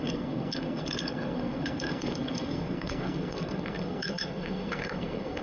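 A cat eating from a ceramic bowl: irregular small clicks and clinks of food and teeth against the bowl, loudest in a quick pair about two-thirds of the way in, over a steady low room hum.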